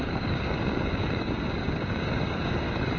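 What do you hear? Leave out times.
Radio-controlled model airplane's motor and propeller running steadily in flight, heard through a camera mounted on the plane, with a continuous rush of air and a steady whine.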